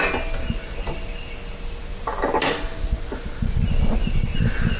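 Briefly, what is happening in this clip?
A steel suspension bracket being fitted by hand against a vehicle frame.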